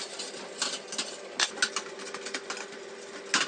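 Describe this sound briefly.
Screwdriver ratcheting in quick runs of clicks while screws are turned in a sheet-metal stove burner plate, with scattered taps and clinks of the metal between runs. After a quiet pause, small metal parts click and tap over a faint steady hum.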